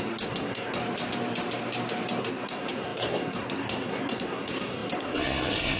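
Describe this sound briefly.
A kitten's paws and claws tapping and scrabbling on a mirror's glass as it bats at its own reflection.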